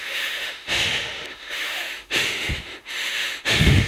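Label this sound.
breathing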